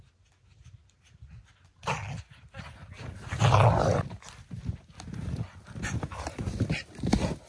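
A dog running up close through snow, its breathing and paws in the snow loudest about three and a half seconds in, followed by crunching snowshoe steps in the snow near the end.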